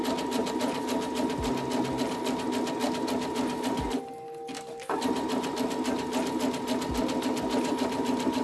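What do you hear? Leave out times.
Electric domestic sewing machine stitching oilcloth at a steady speed, the needle beating in a fast, even rhythm.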